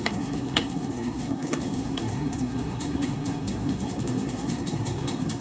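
A wooden spoon stirring raw rice, diced onion and carrot in a stainless steel pot, giving short scrapes and clicks against the pot, over a steady low hum.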